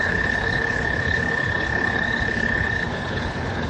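Pond frogs calling: one long, steady trill that weakens about three seconds in, with short rising peeps repeating over it about once or twice a second.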